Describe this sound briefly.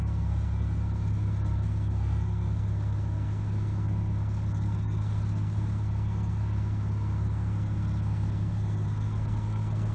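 Cessna 180 Skywagon's six-cylinder Continental O-470 engine and propeller droning steadily, heard from inside the cockpit on final approach.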